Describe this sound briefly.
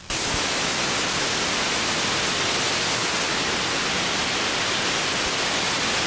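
Loud, steady hiss of white-noise static from videotape playback over a blank, unrecorded stretch of tape.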